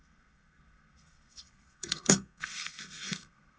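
A metal coin set down on a table clinks sharply against other coins a little over two seconds in, followed by about a second of paper banknotes rustling under a hand.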